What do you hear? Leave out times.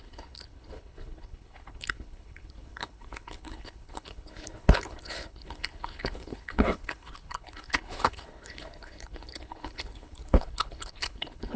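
Close-miked chewing of a hand-fed mouthful of rice with petai beans and sambal: a steady run of wet mouth clicks.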